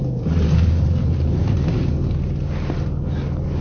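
Car engine running at low speed, heard from inside the cabin as a steady low hum while the car is steered.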